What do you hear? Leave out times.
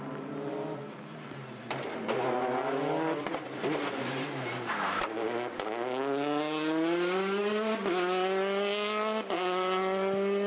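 Citroën DS3 rally car's turbocharged engine driven hard. The revs climb and drop sharply at each gear change and fall away under braking and downshifts.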